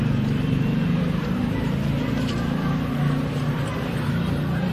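A motor running steadily with a low hum, and a single sharp click near the end.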